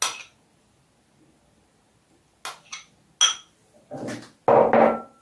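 Metal spoon clinking against a small glass bowl as cottage cheese is spooned in: a few light clinks that ring briefly, then two louder knocks a little before the end.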